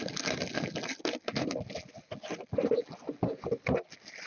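Hands handling a cardboard trading-card box, sliding and gripping it: a dense run of scraping, crackling handling noise with a few sharper clicks around three to four seconds in.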